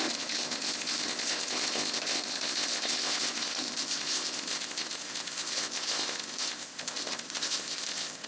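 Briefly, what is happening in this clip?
A hail storm: hailstones hitting the house, window and ground in a dense, steady clatter, with many sharper individual hits standing out.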